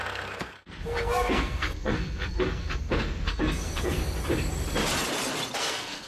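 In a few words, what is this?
toy train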